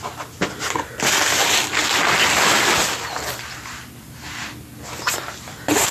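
Plastic bubble wrap rustling and crinkling as a laptop is unpacked from a cardboard box, with a few light handling knocks. The rustling is loudest in the first half, dies down, then picks up again near the end.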